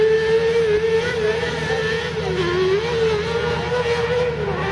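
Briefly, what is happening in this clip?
Off-road racing buggy engines revving hard at high revs on a dirt track, the pitch wavering and dipping briefly a few times as the throttle is lifted and reapplied.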